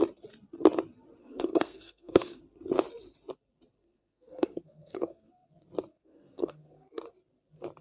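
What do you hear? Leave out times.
Close-miked biting and crunching of a small baked clay pot, with chewing.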